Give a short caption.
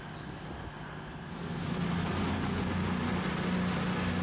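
Passenger train moving through a station: a steady low running hum with faint squeals and light clicks.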